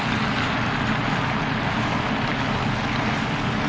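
Steady sizzling hiss of a beef-and-pasta stir-fry cooking in a hot pan, with a faint low hum underneath.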